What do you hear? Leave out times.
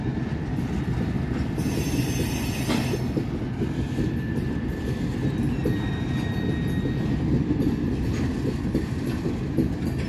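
Freight cars of a CN freight train rolling past on steel rails.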